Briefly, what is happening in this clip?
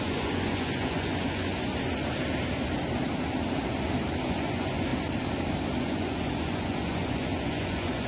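Swollen, muddy floodwater rushing through whitewater at the foot of the bank, a steady loud rush of water.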